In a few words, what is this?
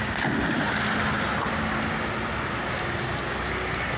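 water splash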